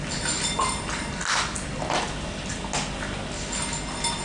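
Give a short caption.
Small terrier eating from a bowl: irregular crunches and sharp clicks against the bowl.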